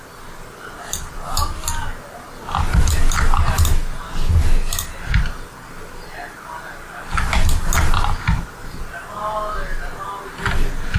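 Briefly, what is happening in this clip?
Computer mouse and keyboard clicking in irregular clusters, some clicks with a dull thump.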